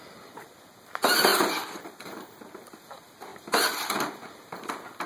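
A toddler gives a brief babbling vocal sound, followed by two short scraping, rustling noises and a few light knocks.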